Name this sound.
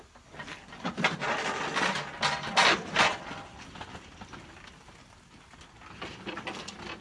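cage cart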